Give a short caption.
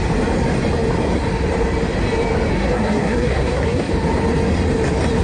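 CSX freight train cars, covered hoppers and tank cars, rolling past close by: a loud, steady rumble of steel wheels on rail with clickety-clack over the joints. A steady high tone runs through it.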